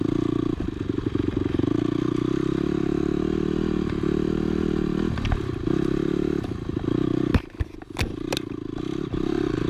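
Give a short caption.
Dirt bike being ridden on a trail.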